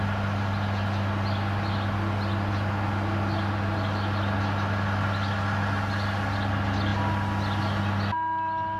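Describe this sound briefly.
Zillertalbahn narrow-gauge diesel railcar idling at the platform, a steady deep engine hum.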